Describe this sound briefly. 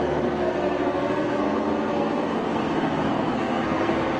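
White farm tractor's diesel engine running steadily at low speed as the tractor creeps forward onto the weigh scale.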